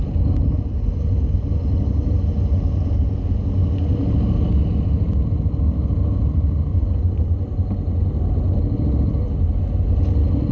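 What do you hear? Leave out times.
Honda NC700's parallel-twin engine running at low speed as the bike is ridden slowly through tight turns, heard from a camera on the bike, with a steady low rumble.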